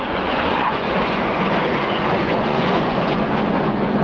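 BAE Hawk jets flying by, their Adour turbofan engines giving a steady, loud jet noise.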